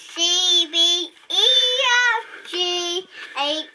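A young boy singing in a high voice: a handful of drawn-out notes with short breaks between them, one sliding up and then down in pitch.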